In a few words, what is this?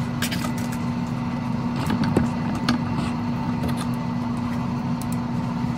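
hum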